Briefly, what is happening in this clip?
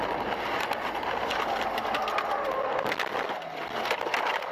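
Car crash heard from inside the car: a loud, rough rushing noise packed with sharp cracks and clatters throughout, the crunching and breaking of a vehicle going out of control and tumbling.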